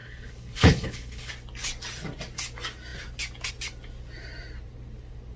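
Plastic pouring cups handled on a tabletop: a sharp knock about half a second in, then a quick run of light clicks and taps for about three seconds.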